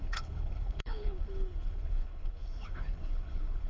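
Steady low rumble of road and engine noise inside a moving passenger van's cabin. It cuts out for an instant about a second in.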